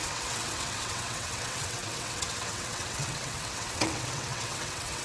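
Nendran banana pieces sizzling faintly as they fry in ghee in a pan, with a sharp click of a knife on a plate about three and a half seconds in.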